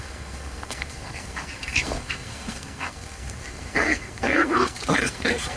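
Maltese puppy giving short yaps: one about one and a half seconds in, then a quick run of about six near the end.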